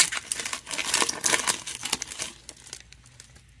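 Foil wrapper of a Panini Optic football card pack crinkling and tearing as it is pulled open by hand, a dense crackle that dies down after about two and a half seconds.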